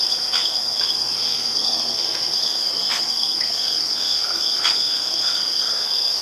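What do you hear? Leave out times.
Steady chorus of calling insects in woodland: two unbroken high, shrill tones, one a rapid pulsing trill, with faint scattered ticks through it.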